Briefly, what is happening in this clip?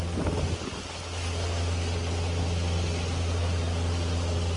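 A motorboat's engine running steadily close by, a low drone with wind buffeting the microphone and water washing past the hull.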